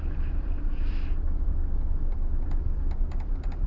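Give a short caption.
Steady low rumble of the car ferry Nissos Rodos under way, with wind buffeting the microphone.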